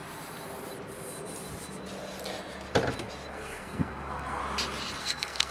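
Low, steady background noise while someone walks round a parked car, with one sharp knock about two and a half seconds in and a fainter one about a second later.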